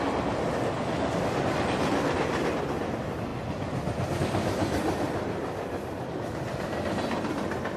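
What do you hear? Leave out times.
Freight locomotive's multi-chime air horn sounding for a grade crossing.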